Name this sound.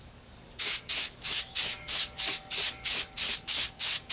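spray gun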